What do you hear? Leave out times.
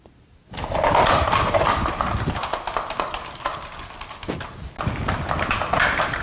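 Plastic Buzz Lightyear action figure being handled and waved about.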